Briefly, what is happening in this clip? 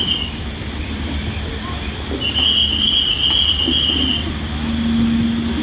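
Insects chirping.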